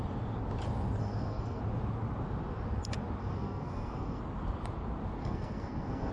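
Steady rumble of road traffic crossing a nearby highway bridge, with a few faint clicks.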